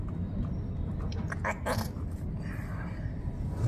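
A socket on a sliding T-bar turning a sump-pan bolt under a Suzuki Bandit 600 engine, with a few sharp metal clicks about a second and a half to two seconds in.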